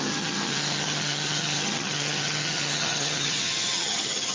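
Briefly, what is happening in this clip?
International Harvester light limited super stock pulling tractor's turbocharged diesel engine running flat out under load, with a steady high turbo whine.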